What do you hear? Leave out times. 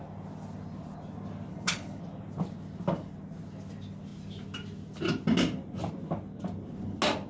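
A metal spoon clinking and knocking against a stainless steel bowl as spoonfuls of tomato and pepper paste are scraped off into it.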